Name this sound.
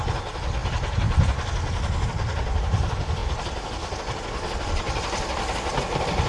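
steam locomotive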